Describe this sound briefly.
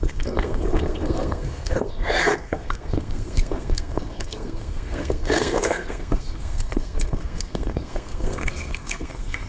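Close-miked eating of beef bone marrow.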